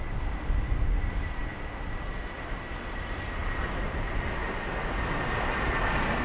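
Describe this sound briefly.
Airbus A319-112's CFM56 jet engines at takeoff thrust.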